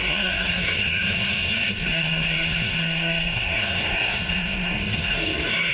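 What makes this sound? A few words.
race car engine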